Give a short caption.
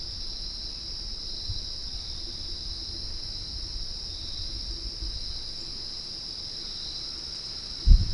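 Steady high-pitched insect chorus of crickets or similar insects trilling without a break through a forest evening. Now and then come low thumps and rustles close to the microphone.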